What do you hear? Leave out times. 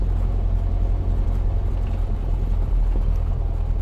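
Cessna 172's piston engine and propeller running, heard from inside the cockpit as a loud, steady drone while the plane taxis and lines up on the runway.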